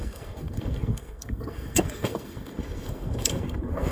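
Wind buffeting the microphone in low, uneven gusts. A sharp knock about two seconds in is the loudest sound, and a second, weaker one comes about a second and a half later.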